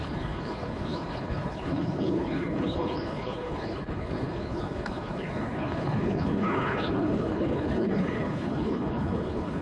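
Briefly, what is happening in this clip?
Distant jet rumble from a MiG-29 flying overhead with its landing gear down, a steady airy roar from its two turbofan engines.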